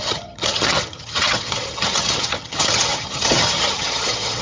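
Clear plastic garment bag crinkling and rustling as hands pull it open, with a few sharper, louder crackles in the first second and a half.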